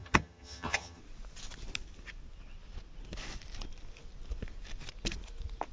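Hands and clothing gripping and scraping against red maple bark while climbing the trunk: irregular rubs, scrapes and sharp taps.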